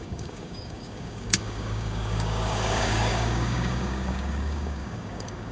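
Road vehicle passing close by, its tyre and engine noise swelling and then fading over a few seconds, with a sharp click about one and a half seconds in.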